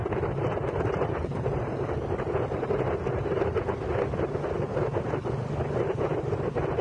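Heavy wind buffeting on the microphone from riding pillion on a moving motorcycle, with the motorcycles' engines running steadily underneath.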